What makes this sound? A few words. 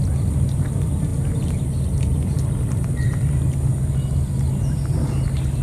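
monkey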